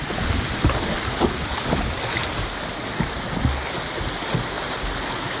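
Rushing white water of a small river rapid around a paddled kayak, with irregular splashes against the hull. Wind buffets the microphone in low thumps.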